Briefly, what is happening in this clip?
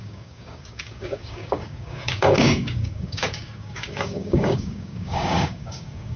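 Scattered knocks, clicks and scrapes as an amplifier circuit board and its wires are handled and pulled out of a tube-style Bluetooth speaker cabinet.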